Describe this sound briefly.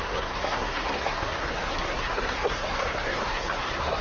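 Calm river water flowing steadily with a soft, even trickling babble.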